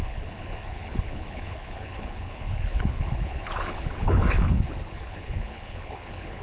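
A hooked fish thrashing and splashing at the water's surface beside a small boat, loudest about four and a half seconds in, over a steady wind rumble on the microphone.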